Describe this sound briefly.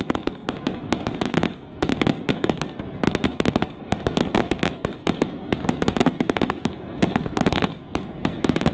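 Aerial fireworks display in a dense, unbroken barrage of shell bursts.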